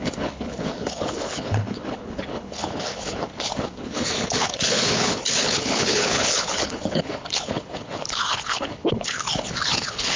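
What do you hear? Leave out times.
Chest-freezer frost being bitten and chewed.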